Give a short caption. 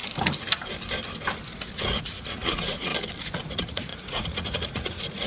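Hand tools working loose brickwork and mortar.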